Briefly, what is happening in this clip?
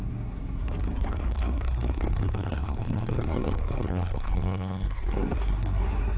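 GAZ-67 jeep's engine running loudly while driving, heard from inside the cab, its pitch rising and falling with the throttle.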